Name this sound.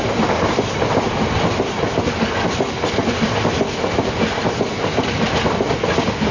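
freight train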